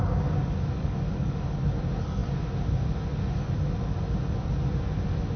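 Steady low hum and airy hiss of bench machinery running, with one faint click just after the start.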